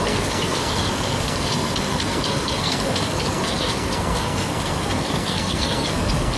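Small birds chirping repeatedly with short, high notes, several a second, over a faint, steady outdoor background.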